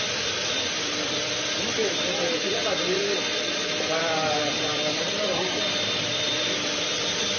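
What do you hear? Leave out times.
Countertop blender running at a steady whir, with faint voices talking underneath.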